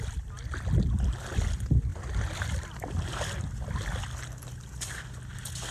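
Wind buffeting the microphone in gusts, with faint crunching of footsteps on a gravel beach. A low steady hum comes in about two-thirds of the way through.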